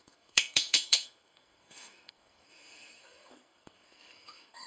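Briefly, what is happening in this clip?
Greater Swiss Mountain Dogs play-wrestling.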